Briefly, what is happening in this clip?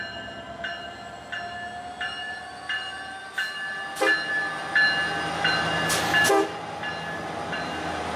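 Nathan K5LLA five-chime horn on a Norfolk Southern SD70M-2 locomotive, sounding one long blast as a loaded coal train approaches.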